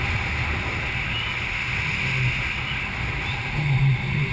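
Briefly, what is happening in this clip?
Steady wind rushing over the camera microphone during flight under an open parachute canopy.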